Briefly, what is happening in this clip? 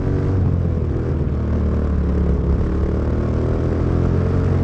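Briggs & Stratton Animal single-cylinder four-stroke engine of a quarter midget racing car running hard, heard on board at close range.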